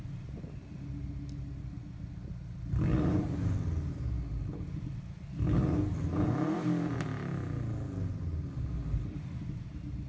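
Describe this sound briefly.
Subaru Forester XT's turbocharged 2.5-litre flat-four, heard through a muffler-deleted exhaust with an STI midpipe. It runs at a deep idle and is revved in about seven short blips.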